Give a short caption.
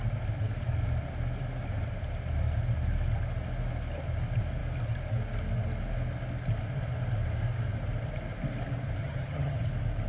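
Underwater ambience heard through a GoPro's waterproof housing: a steady, muffled low rumble with a faint hiss above it.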